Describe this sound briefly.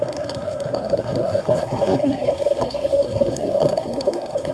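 Scuba divers breathing underwater through their regulators.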